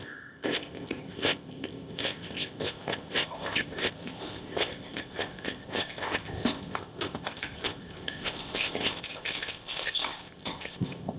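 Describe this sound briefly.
Close-miked chewing of a vegetable-filled tortilla wrap, with many sharp, irregular crunches of fresh vegetables.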